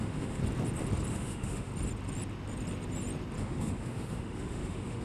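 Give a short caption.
Kawasaki ZZR1200 motorcycle cruising at road speed: steady wind noise over the microphone and road rumble, with the inline-four engine running evenly underneath.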